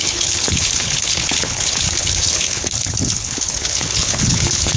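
Heavy rain pouring down, with a steady rush of water and a dense patter of drops splashing on wet stone paving. A few low thuds sound through it, one about a second in and more near the end.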